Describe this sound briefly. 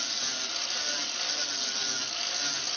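Electric angle grinder with a sanding disc running steadily against fiberglass, grinding and rounding off the edge of a hole cut through the fiberglass-and-wood transom.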